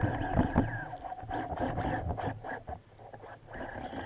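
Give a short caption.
Boat engine heard underwater.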